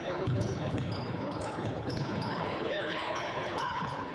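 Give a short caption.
Live basketball game sound in a gymnasium: a basketball dribbled on the hardwood floor, short high sneaker squeaks, and players and spectators calling out and chattering, with the echo of a large hall.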